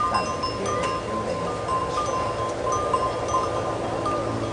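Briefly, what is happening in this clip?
Small metal bells worn by grazing sheep and goats clinking again and again at irregular moments, each strike ringing briefly at the same pitch.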